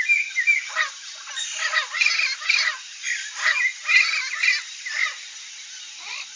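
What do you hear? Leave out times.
A busy chorus of wild songbirds calling and singing, many short notes overlapping in quick succession with a few brief lulls.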